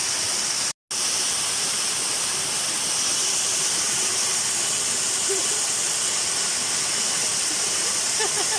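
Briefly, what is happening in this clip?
Small waterfall splashing into a rock pool, a steady rushing hiss of falling water.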